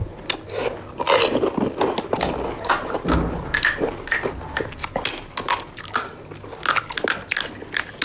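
Crisp, hollow panipuri shells crunching close to the microphone as they are cracked open and chewed: a quick, irregular run of sharp cracks and crunches, several to a second.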